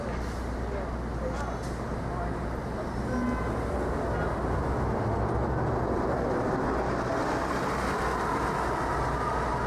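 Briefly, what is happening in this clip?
Busy city street traffic: cars and city buses passing through an intersection with a steady engine and tyre rumble, mixed with the voices of people on the sidewalk.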